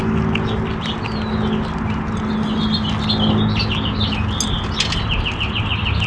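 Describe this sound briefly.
Small birds chirping and twittering.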